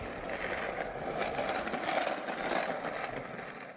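Skateboard wheels rolling on a paved path, a steady rolling noise that swells a little midway and fades out at the end.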